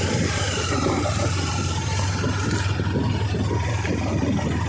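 Sport motorcycle engine running at low, steady revs, with its tyres crunching over a loose gravel track.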